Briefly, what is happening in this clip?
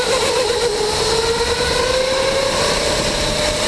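Electric go-kart motor whining under the driver, its pitch rising as the kart speeds up and breaking off each time the driver lifts for a corner, over rough tyre and track noise.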